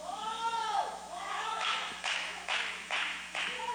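A very faint, wavering vocal sound close to a microphone, like a quiet hum or moan, in the first second. After it come about five short, soft breaths.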